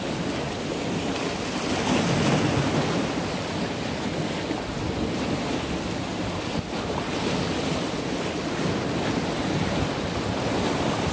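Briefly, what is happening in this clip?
Sea surf washing in around a cluster of coastal boulders: a steady rush of water that swells and ebbs, with wind noise on the microphone.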